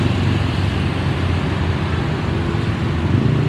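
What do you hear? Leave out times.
Distant rumble of a departing Airbus A320-216's CFM56 jet engines, slowly fading as the airliner climbs away, over a steady wash of road traffic noise.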